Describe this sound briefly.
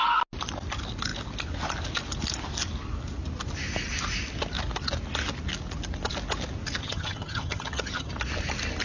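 A golden snub-nosed monkey biting and chewing a piece of fruit: irregular crisp crunching clicks over a steady low background hum.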